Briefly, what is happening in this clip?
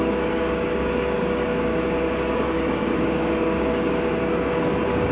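Steady machine hum holding several constant tones, with no change in pitch or level.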